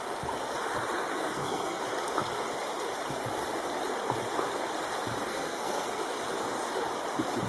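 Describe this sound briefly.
A shallow river runs over stones with a steady rushing babble. A few short sharp clicks stand out above it.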